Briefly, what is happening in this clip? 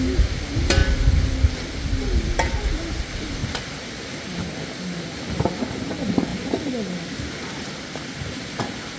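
A pick digging into stony earth.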